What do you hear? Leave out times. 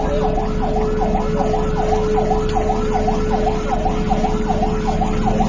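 Siren yelping.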